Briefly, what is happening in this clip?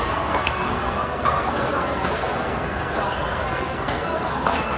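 Background chatter of many people in a large indoor pickleball hall, with the sharp pops of paddles hitting plastic pickleballs on the courts, a few times.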